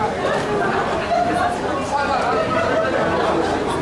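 Indistinct talking and chatter from several people.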